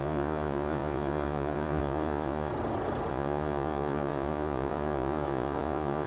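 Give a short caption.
Heavy diesel engines of a container forklift and truck running steadily, the engine note shifting a little.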